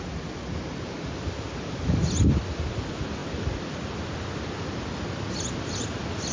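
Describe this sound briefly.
A small songbird chirping.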